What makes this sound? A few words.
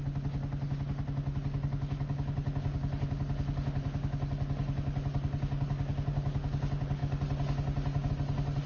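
engine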